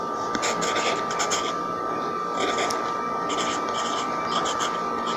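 Pencil scratching on paper in short clusters of strokes as letters are handwritten.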